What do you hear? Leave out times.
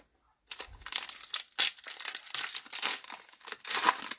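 A foil trading-card pack torn open and crinkled by hand: a short rustle.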